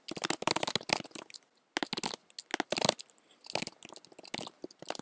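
Typing on a computer keyboard: quick runs of key clicks with short pauses between them, stopping near the end.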